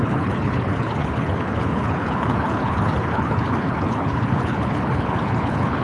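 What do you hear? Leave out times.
Steady, even rushing ambience with no distinct events: an outdoor background wash of the kind laid under a riverside city shot.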